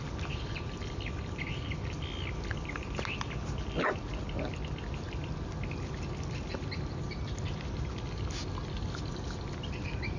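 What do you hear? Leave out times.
A litter of puppies eating from a plastic bowl of rice: faint chewing, lapping and smacking.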